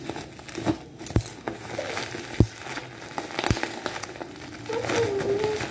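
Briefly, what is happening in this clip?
Plastic packaging being crinkled and pulled off a new skateboard, with scattered sharp clicks.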